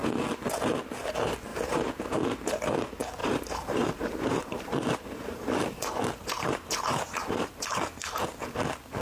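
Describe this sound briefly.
Close-miked biting and chewing of twisted white foam-ice sticks: a continuous run of crisp crunches and crackles as the frozen foam breaks up in the mouth.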